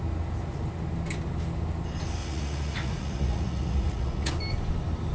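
Steady low electrical hum inside a stationary tram's cab, with a couple of sharp clicks and two or three short high beeps near the end.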